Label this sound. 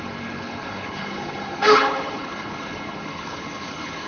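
car horn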